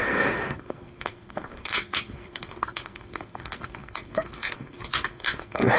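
Snap catches of a Winchester Model 12 BB gun clicking as the two halves of its shell are pressed together by hand. Two sharp clicks come close together a little over one and a half seconds in, followed by fainter clicks and handling noise.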